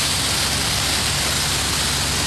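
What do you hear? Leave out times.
Steady rush of churned wake water with a low engine drone beneath, heard from aboard a moving ship; jet skis run alongside in the wake.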